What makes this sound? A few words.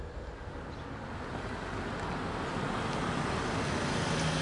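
car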